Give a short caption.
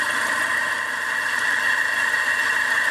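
Subaru EJ25 2.5-litre flat-four engine idling steadily, with a steady high whine over it, while running on a dead alternator that is not charging.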